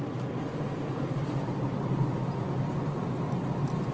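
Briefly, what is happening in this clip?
Car driving with the passenger window open: steady road and wind noise heard from inside the cabin.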